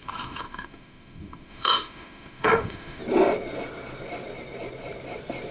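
A glass espresso cup and a steel milk pitcher being handled on a counter: two sharp knocks a little under a second apart, about one and a half seconds in, then a short rustle and a faint steady hiss.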